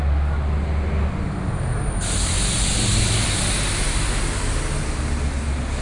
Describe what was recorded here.
Walking through the road, Traffic Sound, Motorcycle sound, Various shops voices, Binaural recordings, Zoom H4n + Soundman OKM II